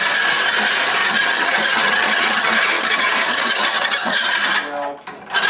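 A hand-cranked pasta machine's cutting rollers squeaking pretty bad as the crank is turned: a steady high squeal that stops about five seconds in, then a short squeak at the end. The squeal comes from the cutter wheels themselves, which are taken to want a little oil.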